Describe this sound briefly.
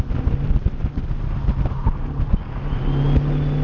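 1990 Mazda Miata's 1.6-litre four-cylinder engine driven hard, its revs rising and falling again and again as the car accelerates and lifts through an autocross course. Wind buffets the microphone the whole time.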